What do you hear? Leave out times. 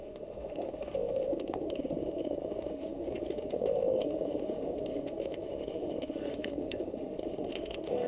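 Hydrophone recording of underwater noise.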